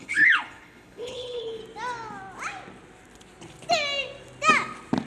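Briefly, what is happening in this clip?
Young children calling out and exclaiming in short, high-pitched bursts of wordless voice.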